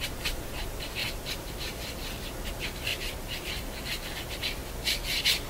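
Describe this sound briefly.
Fine watercolor brush stroking and dabbing on watercolor paper: a quick run of short, soft strokes.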